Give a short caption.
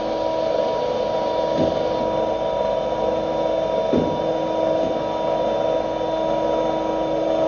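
Hydraulic power unit running.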